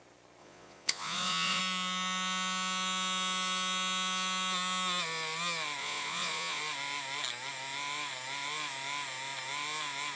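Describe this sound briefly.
Small handheld rotary tool with a felt polishing wheel, buffing the painted metal body of a diecast model car.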